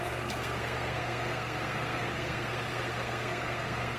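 Saltwater aquarium equipment running: a steady low electrical hum with an even hiss over it.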